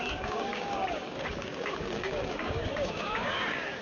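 A small crowd of football spectators shouting and calling out in celebration of a goal, with scattered handclaps and a louder call near the end.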